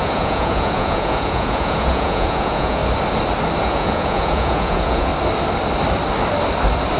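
Tall, slender waterfall plunging into a pool at close range: a loud, steady rush of falling water with a low rumble underneath.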